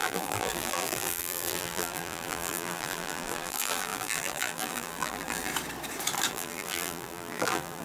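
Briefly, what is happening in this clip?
Cardboard packaging being handled: a lens's white inner box slid out of its outer carton, turned over and its flaps opened, with scattered brief scrapes and taps.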